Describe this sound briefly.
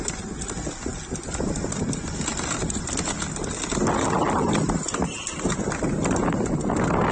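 Wind buffeting the microphone of a phone carried on a moving e-bike, with a run of small rattles and knocks from the bike and its mount over the road.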